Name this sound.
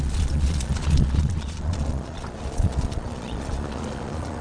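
horse hooves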